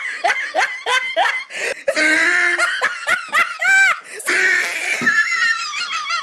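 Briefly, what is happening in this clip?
Loud, hearty laughter: belly laughs and giggles in quick, choppy runs.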